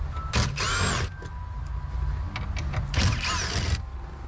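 Cordless drill with a socket spinning out bolts in two short bursts, about a second in and again past three seconds, its motor whine rising and falling with each run. A brief third burst comes near the end.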